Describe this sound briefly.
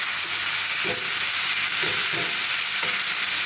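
Sliced bitter melon and tomato sizzling in a stainless steel pan with a steady frying hiss.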